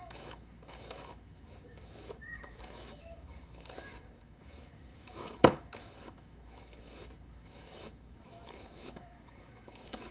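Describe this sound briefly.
Dry curly hair (Nadula hair extensions) being pulled apart and detangled by hand, giving irregular rustling and crinkling strokes close to the microphone.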